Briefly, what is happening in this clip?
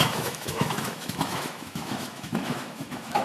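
Hoofbeats of a horse trotting on the soft sand footing of an indoor arena.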